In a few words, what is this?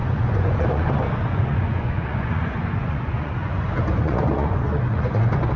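vehicle engine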